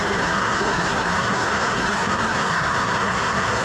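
Steady rush of a canyon creek's water running through the boulders, an even, unchanging hiss.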